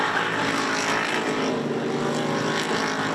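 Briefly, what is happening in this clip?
Car engine revving, its pitch rising and falling over and over, while the tyres squeal and skid on the track surface.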